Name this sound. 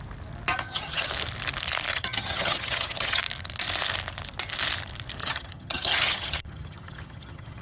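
snail shells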